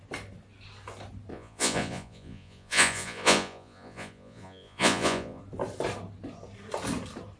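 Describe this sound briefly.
Irregular knocks and clatters of hard objects being handled and bumped, about a dozen in all.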